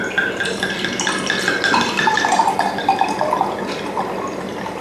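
Wine being poured from a bottle into a glass: a faint gurgling pour with light glassy clinks, lasting about four seconds.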